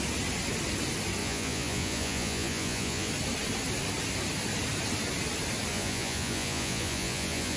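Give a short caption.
A waterfall pouring into its plunge pool: a steady, even rush of falling water. Its tone shifts slightly a few times.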